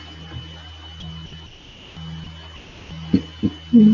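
Electric fan running with a low steady hum and a faint high whine, quiet in the room. Two short soft knocks come near the end.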